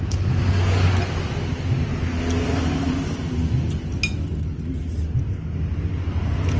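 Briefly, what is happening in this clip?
A steady low engine rumble, like a motor vehicle running nearby.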